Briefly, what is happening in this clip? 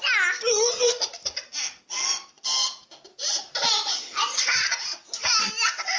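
A toddler girl laughing again and again in a high voice, with bits of childish babble between the laughs.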